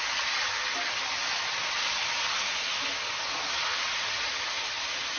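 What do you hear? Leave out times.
A few knocks against the pan.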